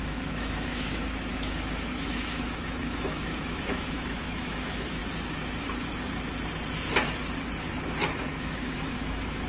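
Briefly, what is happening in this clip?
JCB 3DX backhoe loader's diesel engine running steadily while digging, over a steady high hiss.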